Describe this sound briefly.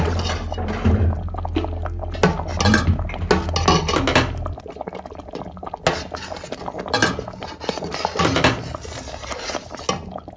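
A metal utensil clinking and scraping against cookware as food is stirred and handled, in irregular knocks.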